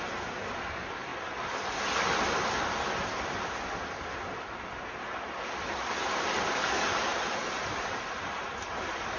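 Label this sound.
ocean waves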